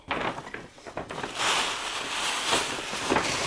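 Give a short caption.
Rustling and crinkling of gift packaging and baby clothes being handled.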